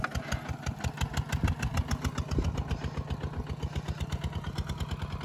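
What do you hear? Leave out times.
Kubota ZT140 single-cylinder diesel engine of a two-wheel walking tractor chugging steadily under load as it pulls a plow through the soil.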